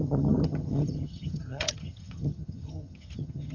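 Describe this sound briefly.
Knocks and clinks of a frying pan being set on a small charcoal stove.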